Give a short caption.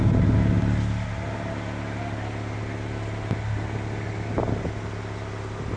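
1994 Acura Integra's non-VTEC B18 four-cylinder engine idling steadily.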